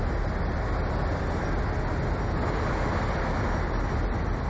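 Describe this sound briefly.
Heavy diesel truck engine idling steadily: a continuous low rumble.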